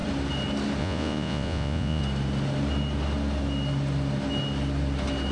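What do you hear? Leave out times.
Scissor-lift work platform running.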